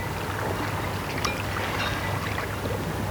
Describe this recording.
water lapping, mast rigging and seals on the island just across from the bay